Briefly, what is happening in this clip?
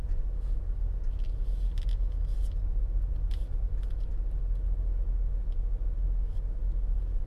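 Steady low rumble of a vehicle travelling along a paved road: engine, tyre and wind noise.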